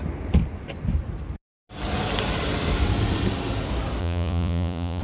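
A few light knocks, then after a brief break in the sound, a car's engine and road noise running steadily as it drives.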